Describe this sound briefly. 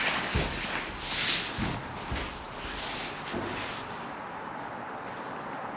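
A few dull knocks on a fibreglass boat deck as a person settles onto it on his knees and shifts about, with clothing rustling.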